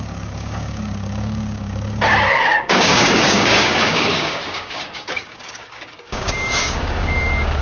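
Heavy vehicle engine running low and steady, then a loud rush of noise about two and a half seconds in that dies away over a few seconds. Near the end the engine starts up again and a reversing alarm beeps at an even pace, a little over one beep a second.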